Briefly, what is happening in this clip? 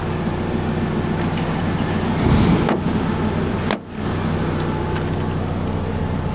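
A 2007 Ford Focus's 2.0-litre four-cylinder engine idles steadily.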